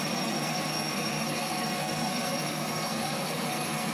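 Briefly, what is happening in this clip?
Bosch Maxx 7 front-loading washing machine spinning.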